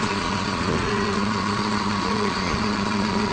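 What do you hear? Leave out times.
Mercedes-Benz Econic bin lorry running at a standstill: a steady engine hum with a constant whine over it.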